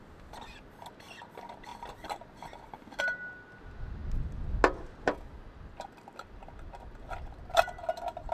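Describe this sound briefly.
Scattered clinks and knocks of camp cups, cookware and glassware being handled.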